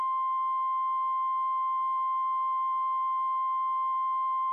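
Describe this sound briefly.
Steady 1 kHz line-up test tone that goes with broadcast colour bars, a single unchanging beep-like pitch.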